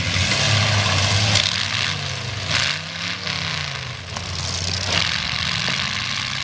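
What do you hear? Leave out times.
Several demolition-derby car engines revving up and down as the cars push and ram each other in the dirt.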